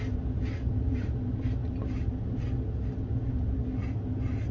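Merkur 34C double-edge safety razor with a Rockwell blade scraping through about a day and a half of stubble in short, faint rasping strokes, about two to three a second.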